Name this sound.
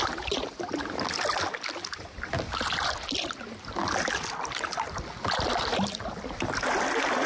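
kayak paddle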